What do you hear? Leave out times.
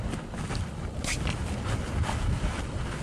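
Low, uneven wind rumble on the microphone, with three faint clicks.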